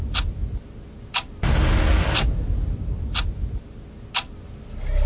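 Wall clock ticking once a second, five sharp ticks, over a low droning background that drops away and comes back. A louder steady low hum swells in near the end.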